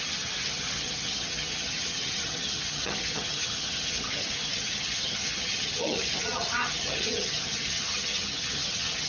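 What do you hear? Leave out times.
Water spraying steadily from a hand-held shower hose into a bathtub as a puppy is rinsed of shampoo.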